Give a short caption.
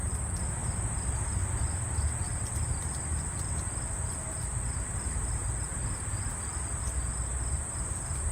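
Steady high-pitched drone of an insect chorus, with a low rumble underneath.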